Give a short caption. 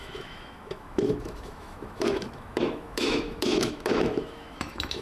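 Claw hammer driving nails into a timber board.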